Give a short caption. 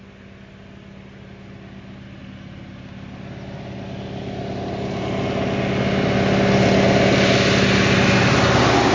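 An Antonov An-2's nine-cylinder radial piston engine and propeller in flight, a steady drone growing louder as the low-flying biplane approaches and passes close overhead.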